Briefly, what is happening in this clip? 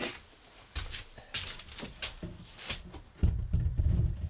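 Wooden 2x10 board and metal sink support bars being handled and test-fitted against a van wall: irregular knocks, clunks and metal clinks.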